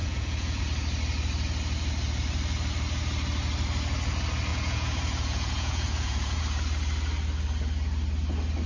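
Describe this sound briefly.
1970 Mercedes-Benz 280SL's 2.8-litre fuel-injected straight-six idling steadily after a cold start, heard with the bonnet open.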